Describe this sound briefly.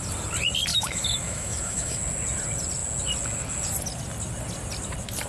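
Rural outdoor ambience by a canal.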